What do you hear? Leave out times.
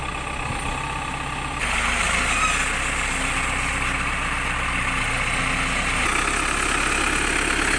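Diesel engine of a Cat 424B backhoe loader running steadily while the machine works, its note shifting abruptly several times.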